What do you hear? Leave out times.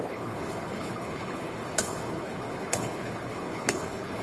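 Irregular sharp metallic clicks and taps, about a dozen, as pliers and gloved hands work the rusted fuel sending unit, over a steady background hiss.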